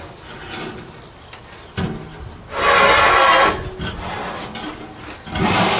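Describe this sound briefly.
Stainless steel sheet scraping as it is dragged out over a van's load floor.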